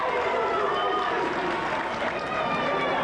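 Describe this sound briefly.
Audience chatter: many voices talking over one another in a large hall, a steady murmur with no single clear speaker.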